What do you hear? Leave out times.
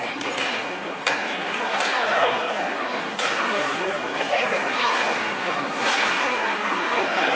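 Ice rink game sound.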